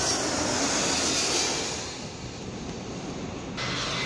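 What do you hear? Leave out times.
Jet airliners passing low overhead on landing approach, among them a Boeing 767 and an Airbus A321, in a string of short clips that change abruptly at each cut: loud engine noise with a high, slowly falling fan whine, swelling into a sweeping, phasing whoosh as each aircraft goes over.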